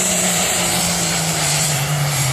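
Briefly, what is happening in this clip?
Diesel pulling tractor running flat out under heavy load as it drags a weight-transfer sled down the pulling track.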